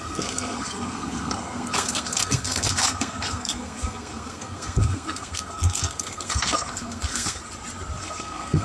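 Scattered rustling, clicks and a few light knocks as a person gets up and walks, with a steady faint high whine underneath.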